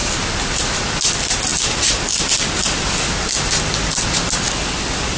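Scissors snipping through thin polyethylene foam underlayment: a quick, irregular run of short snips, starting about a second in and stopping about a second before the end.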